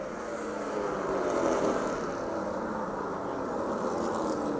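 Race car engines running at speed around an oval track, several engine notes rising and falling in pitch as the cars accelerate and lift.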